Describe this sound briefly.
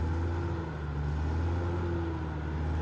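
Caterpillar D6R XL bulldozer's diesel engine running hard while pushing soil and brush.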